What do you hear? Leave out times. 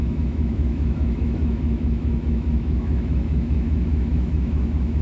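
Star Ferry's engine running steadily under way, a constant deep hum with a steady low tone, heard from the open deck.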